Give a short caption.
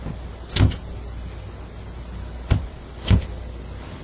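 Sharp knocks as a wreath is worked by hand on a craft table.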